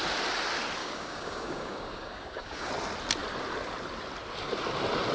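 Small ocean surf washing up and drawing back on a sandy beach, with wind on the microphone. The surf swells louder near the end, and there is a single brief click about two and a half seconds in.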